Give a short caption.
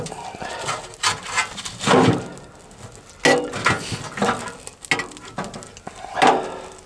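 Objects being handled: a near-quiet stretch.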